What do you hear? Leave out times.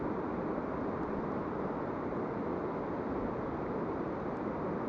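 Steady rush of a shallow river running over rapids and riffles: an even, unbroken noise of flowing water.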